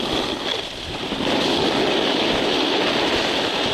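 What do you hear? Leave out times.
Wind rushing over the microphone while snowboards slide and scrape over the snow during a run down a ski slope.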